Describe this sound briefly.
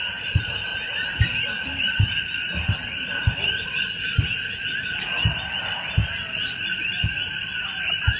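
A dense, steady chorus of calling frogs, with scattered soft low thumps.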